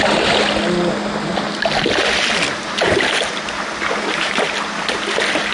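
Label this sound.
fish splashing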